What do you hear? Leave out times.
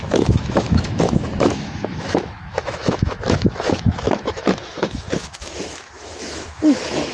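Footsteps of boots walking over patchy snow and frozen dead grass, a quick, uneven run of steps.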